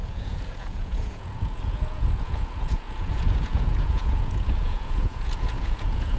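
Riding a road bicycle with a helmet-mounted GoPro Hero 4: steady wind rumble on the camera's microphone with tyre and road noise. A few light clicks come near the end.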